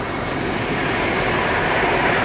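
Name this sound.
freight train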